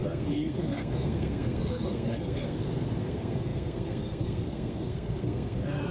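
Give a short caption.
Steady loud rush of air over an engineless glider's canopy and fuselage as it descends on the landing approach with the spoilers in use, heard from inside the cockpit.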